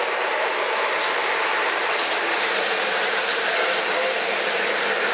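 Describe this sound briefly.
O gauge model trains running on three-rail track: a steady rolling rumble of wheels and electric motors.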